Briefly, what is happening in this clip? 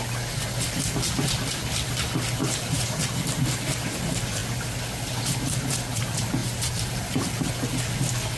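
Running water under a steady low hum, with a few single knocks and, later, runs of rapid sharp clicking.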